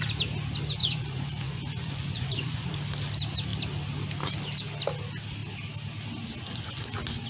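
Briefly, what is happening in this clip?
Chickens clucking and chirping in the background over a steady low hum, with a few sharp clicks from a curved blade cutting raw chicken pieces.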